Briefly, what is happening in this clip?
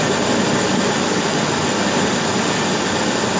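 Steady rushing noise on an old 16mm film soundtrack, even throughout, with no distinct events.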